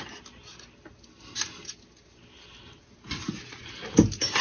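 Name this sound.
handling noise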